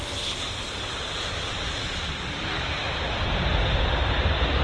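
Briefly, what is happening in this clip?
Gulfstream IV SP business jet landing, its twin Rolls-Royce Tay turbofans heard throughout.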